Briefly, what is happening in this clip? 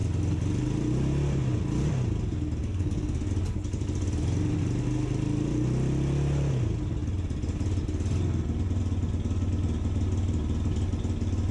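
2020 Vitacci Pentora 250 ATV engine warming up after its first start, freshly assembled.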